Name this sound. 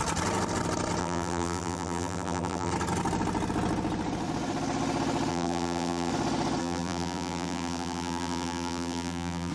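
car engine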